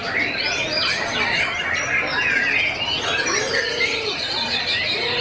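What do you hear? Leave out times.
Caged white-rumped shamas (murai batu) singing over one another at a songbird contest: a dense, unbroken tangle of quick chirps, whistles and trills.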